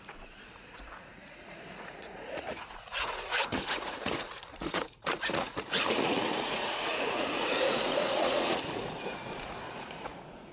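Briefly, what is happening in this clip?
Traxxas Maxx V2 RC monster truck driven hard on loose gravel: its electric brushless motor whines under the hiss of the tyres spraying gravel, in two long runs.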